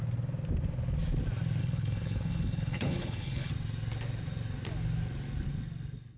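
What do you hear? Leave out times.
BMX tyres rolling over concrete, a steady low rumble.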